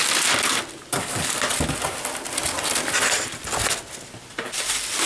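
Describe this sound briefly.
Bubble wrap and packing paper rustling and crinkling as a wrapped vinyl record is handled and lifted out of a cardboard box, in several bursts with short pauses.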